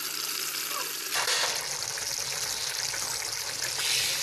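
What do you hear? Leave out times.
Mrouzia lamb stew sizzling in an aluminium pot as its thick sauce cooks down.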